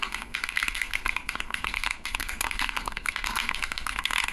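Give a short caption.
Steady fast typing on a mechanical keyboard built with Bolsa Supply Techno Violet linear switches (full nylon housings, long-pole stems) in an ai03 Vega with a polycarbonate plate and GMK 8008 keycaps. It is a dense stream of keystrokes, fairly loud and very deep.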